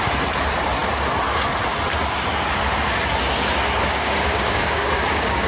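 Steady traffic noise from a multi-lane toll road: a continuous rumble of passing vehicles with a deep low hum underneath.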